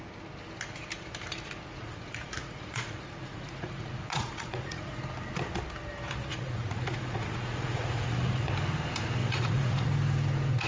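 Scattered sharp plastic clicks and taps as a disc cartridge is handled and loaded into a Victor XM-R2 portable player and its buttons are pressed, the loudest clicks about four seconds in and near the end. A low hum comes up in the second half.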